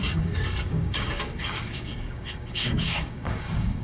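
Soft rubbing and scraping with a few light knocks as a plastic electric-fan shroud is handled and shifted against an aluminum radiator, a little louder about three seconds in.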